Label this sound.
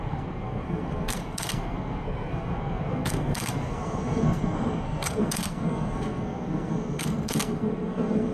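clicks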